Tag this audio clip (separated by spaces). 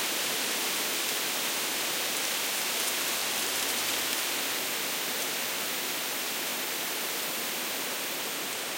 leafy wind through aspens